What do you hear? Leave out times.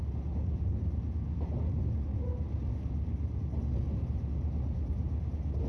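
Interior running noise of a JR 113 series electric train pulling away from a station stop and picking up speed: a steady low rumble from the wheels on the rails and the traction motors.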